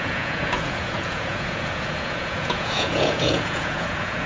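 Wooden spatula scraping and stirring a thick flour-and-onion roux against the bottom of a stainless steel pot, with a few louder strokes about three seconds in.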